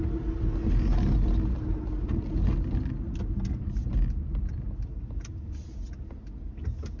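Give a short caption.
Car driving through city streets.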